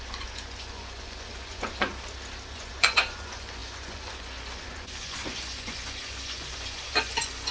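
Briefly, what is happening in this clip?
Scattered clinks of bowls, lids and jars being set down and handled, over a steady low hiss.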